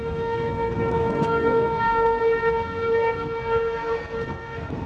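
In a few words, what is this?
warning siren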